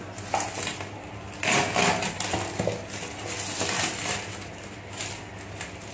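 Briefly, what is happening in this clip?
Clear plastic shrink-wrap being torn and peeled off a cardboard box, crinkling and crackling in irregular bursts.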